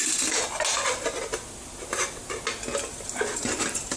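A sharp metallic clank as the multitool's pliers grab a stainless steel camping pot, then scattered light clinks and knocks of steel on steel as the pot and its strainer lid are lifted and tipped. Near the end a thin stream of liquid starts trickling into a steel mug.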